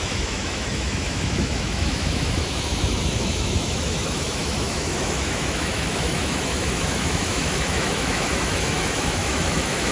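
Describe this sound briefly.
Steady rushing of a large waterfall, Athirappilly Falls, its water pouring over the cliff at an even level throughout.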